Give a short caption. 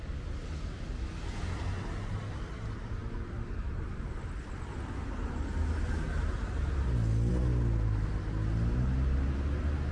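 Street traffic.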